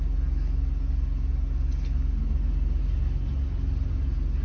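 Steady low rumble of a vehicle's engine, heard from inside the cab.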